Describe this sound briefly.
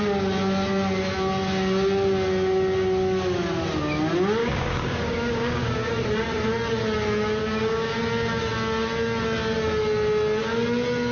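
Sport motorcycle engine held at high revs.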